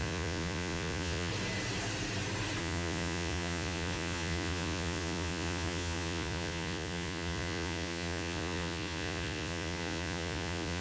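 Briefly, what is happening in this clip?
MQ-8B Fire Scout unmanned helicopter's turboshaft engine and rotors turning at speed: a steady, loud turbine whine over a low rotor drone.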